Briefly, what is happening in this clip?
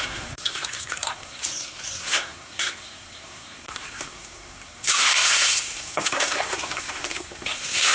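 Hands stirring and rubbing sliced lotus root in a steel basin of water, with irregular splashing and sloshing.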